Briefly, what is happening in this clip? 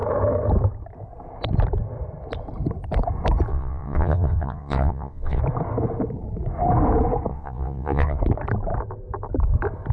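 Muffled water sloshing and bubbling heard through a GoPro's waterproof housing while snorkeling, with many small clicks and crackles.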